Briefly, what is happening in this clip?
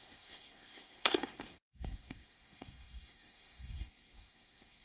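Steady high-pitched insect chorus with scattered sharp clicks and snaps.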